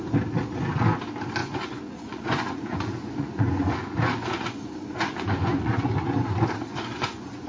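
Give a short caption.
JCB backhoe loader's diesel engine running steadily under hydraulic load as its backhoe bucket digs into rock, with irregular clattering, knocking and scraping of stones against the steel bucket.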